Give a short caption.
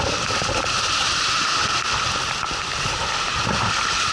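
Strong wind buffeting the microphone over waves breaking on the shore.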